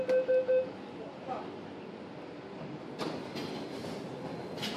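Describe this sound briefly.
Metro train door-closing warning beeps.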